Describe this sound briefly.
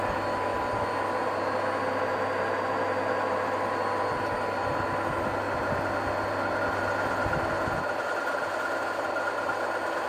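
Metal-turning lathe running under power, its tool taking a cut to true up a tractor clutch-pedal boss held in the chuck.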